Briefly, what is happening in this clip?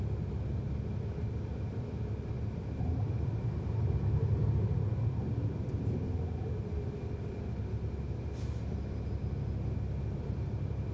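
Cummins ISL9 diesel engine and ZF Ecolife automatic transmission of a 2011 NABI 40-SFW transit bus running, heard from inside the cabin.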